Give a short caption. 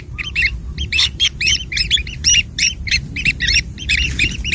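White-throated kingfisher nestlings giving rapid, repeated high begging chirps for food.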